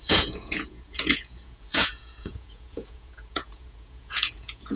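Plastic frame assembly of an e-ink tablet being pulled and lifted off the display panel: a series of sharp plastic clicks and crackles, with the two loudest snaps just after the start and about two seconds in.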